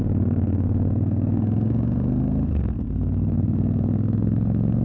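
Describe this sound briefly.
Triumph Scrambler 1200 XC's 1200 cc parallel-twin engine, heard raw from the rider's seat. It runs at low, steady revs.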